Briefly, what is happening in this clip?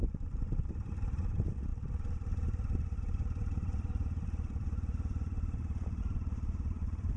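Honda GL1500 Gold Wing's flat-six engine idling steadily through Harley-Davidson mufflers.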